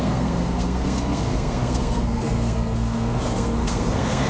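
Light cargo truck's engine running steadily while driving, heard from inside the cab, with road noise underneath.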